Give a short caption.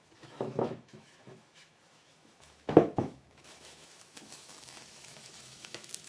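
Wood being worked by hand: a sharp knock.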